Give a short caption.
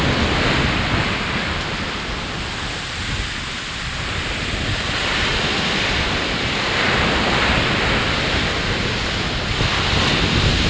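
Surf breaking and washing up a sandy beach, swelling louder with each wave, with wind buffeting the microphone.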